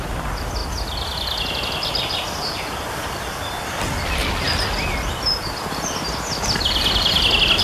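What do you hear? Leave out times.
Outdoor ambience: wind buffeting the microphone with a low rumble, while songbirds chirp and trill now and then.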